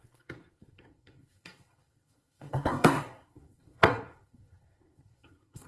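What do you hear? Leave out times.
Small taps and knocks of hands and toy pieces on a wooden table.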